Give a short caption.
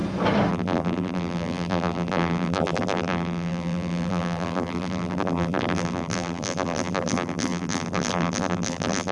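Kobelco SK200-8 excavator's diesel engine running with a steady low hum, with scattered knocks and clicks over it.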